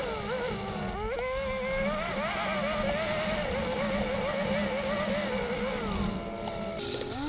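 1996 Yamaha Phazer snowmobile's two-stroke twin engine running at speed, its pitch wavering and climbing about one and a half seconds in, then dropping near the end as the throttle comes off. A steady hiss, loudest in the middle, runs under it.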